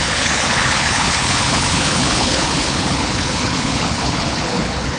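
A car driving past on the wet, snow-covered street, its tyre noise and engine rumble swelling and then easing off slightly.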